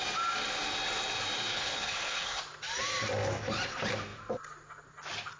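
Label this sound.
cordless drill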